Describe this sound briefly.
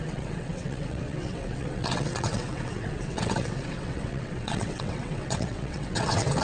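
Electrical arc at a high-voltage substation: a steady low hum with sharp crackling snaps at irregular moments, from a live fault arcing and burning among the switchgear.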